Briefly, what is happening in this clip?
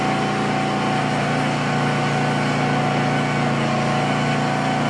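A steady mechanical hum of a motor running, made of a few fixed tones.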